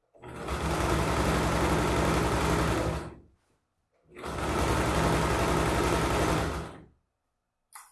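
Domestic electric sewing machine running at speed, stitching fabric in two runs of about three seconds each with a short stop between. A brief click near the end.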